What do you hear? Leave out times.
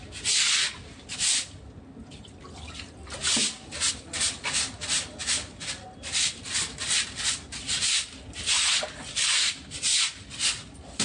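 Repeated strokes of a brush scrubbing on a wet surface, in runs of quick strokes broken by short pauses.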